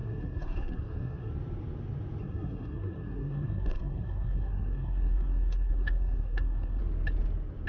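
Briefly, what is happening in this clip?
A car driving on a wet road, heard from inside the cabin: a steady low road rumble with tyre noise and a few short knocks.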